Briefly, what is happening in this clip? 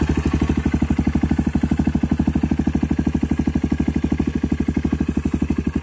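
Honda CRF150L's air-cooled single-cylinder fuel-injected engine idling steadily, an even run of firing pulses. The owner says this is simply how this engine normally sounds.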